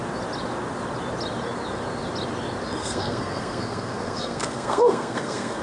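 Outdoor ambience: a steady background hiss with small birds chirping on and off. About four and a half seconds in, one short voiced sound from a person stands out as the loudest moment.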